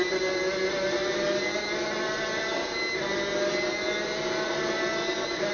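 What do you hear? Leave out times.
Superkart's two-stroke engine at racing speed, heard from onboard and played through a TV speaker.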